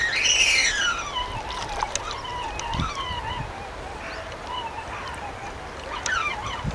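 A bird calling: one long call that rises and then slides slowly down with a wavering tail, and a shorter sliding call about six seconds in.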